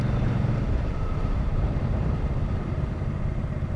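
Motorcycle engine and wind noise picked up by a helmet-mounted motovlog microphone while riding at low speed; a steady rumble that eases slightly in level.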